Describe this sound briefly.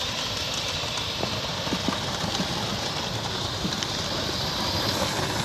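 A 16mm-scale live steam locomotive running with a train of wagons: a steady hiss of steam exhaust with light clicking of the wheels on the track.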